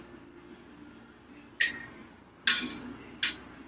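A metal utensil clinks sharply against a stainless steel stockpot three times in the second half, each clink ringing briefly, as tea bags are lifted out of the brewed tea. Between the clinks it is near silent.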